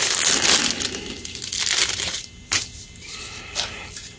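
Thin plastic bag crinkling and rustling as a new projector colour wheel is pulled out of it, loudest in the first second, then fading to a few faint clicks of handling.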